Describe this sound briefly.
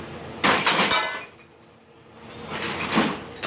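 Scrap metal parts, old brake shoes among them, tipped from a sack into a steel drum.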